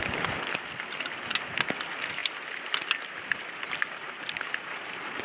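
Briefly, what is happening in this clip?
Rain falling with a steady hiss and many close, sharp drop taps.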